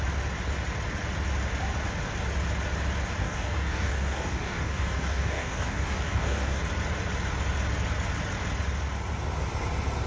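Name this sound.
fire truck engine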